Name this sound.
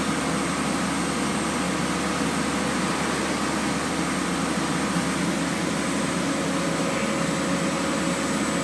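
drilling rig engine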